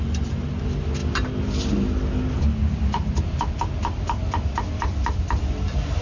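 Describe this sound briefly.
Cleaver chopping on a thick round wooden chopping block.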